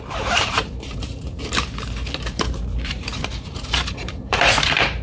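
Cardboard phone-box insert scraping and sliding as it is lifted out of the box, with light rustling of paper and plastic-bagged accessories. It is a scatter of short scratchy strokes, with a louder rustle near the end.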